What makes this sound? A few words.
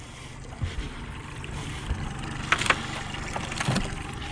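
boat hull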